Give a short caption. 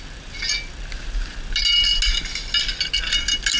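Metal zip-line hardware, carabiners and a pulley trolley, clinking and rattling as it is clipped onto the steel cable.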